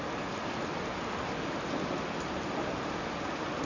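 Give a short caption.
Steady hiss of rain falling, with scattered faint ticks of drops.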